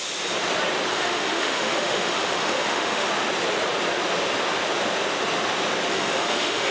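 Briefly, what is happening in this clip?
MBTA Green Line light rail train of Type-7 and Type-8 cars standing at the platform.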